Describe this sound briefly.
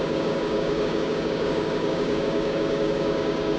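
Cooling fans and power supply of a ZVS induction heater rig running at idle, a steady hum made of several steady tones.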